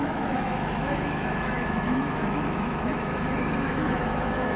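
Indistinct crowd chatter over a steady mechanical hum, with a faint thin steady tone above it.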